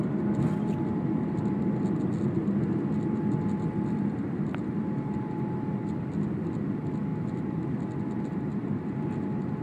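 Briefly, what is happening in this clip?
Boeing 787 cabin noise at takeoff and initial climb: the jet engines at takeoff thrust and rushing air, heard from a window seat over the wing, with a steady high hum running through it. The noise eases slowly as the airliner climbs.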